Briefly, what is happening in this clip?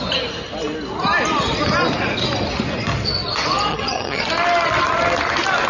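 Basketball game on a hardwood gym floor: a ball bouncing as it is dribbled, short sneaker squeaks, and voices calling out across the gym.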